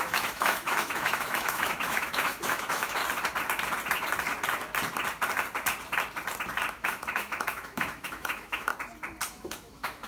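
Audience applauding, many hands clapping at once. It starts loud and thins out toward the end.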